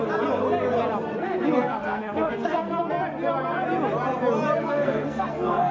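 Several men's voices talking and calling out over one another in a continuous, overlapping chatter.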